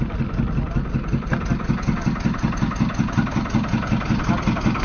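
Wooden riverboat's engine running underway, a steady rapid pulsing beat of several strokes a second.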